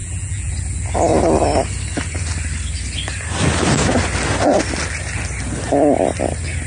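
Miniature dachshund puppy digging in dirt and dry leaves, making three short vocal sounds about one and a half, four and a half and six seconds in, with a spell of scratching just before the second.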